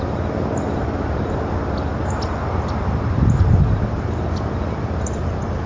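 Outdoor ambience: a steady hiss with low wind rumble on the microphone, strongest about three and a half seconds in, and short high chirps repeating about once a second.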